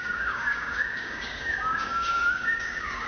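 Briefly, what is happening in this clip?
A vocal ensemble whistling: several whistled lines at once, overlapping and sliding up and down in pitch.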